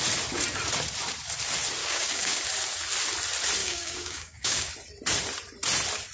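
Dry banana leaves and trunk rustling and crackling as they are handled, then four sharp chops about two a second from a golok (machete) cutting into the banana plant.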